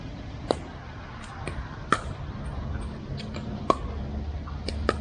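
Pickleball rally: four sharp pocks of paddles striking the plastic ball, about a second and a half apart, with fainter clicks in between over a low steady rumble.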